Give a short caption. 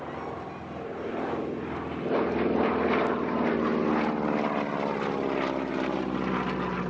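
Radial engine and propeller of a vintage high-wing monoplane flying past low.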